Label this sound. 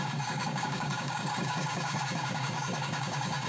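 drum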